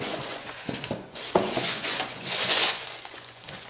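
Cardboard doll box being opened and handled, with its paper and plastic packaging crinkling and rustling in several short spells and a few light knocks.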